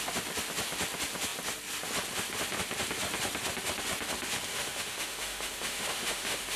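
Pilsner malt grain poured steadily from a bag into a muslin-lined bowl, a continuous dry patter of many tiny grain clicks as it lands on the cloth and the growing pile.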